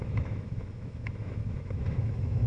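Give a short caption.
Wind buffeting the microphone: a steady low rumble that rises and falls.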